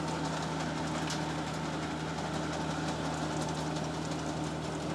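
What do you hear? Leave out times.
Tractor engine running steadily under load, driving a PTO-powered peanut picker machine as it digs and sieves through the soil.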